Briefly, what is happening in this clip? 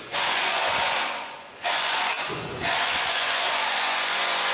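A power tool whirring on a construction site, starting and stopping in spurts.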